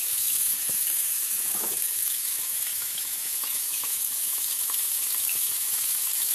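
Sea bass pieces frying in hot oil in a pan: a steady high sizzle with scattered small pops and crackles.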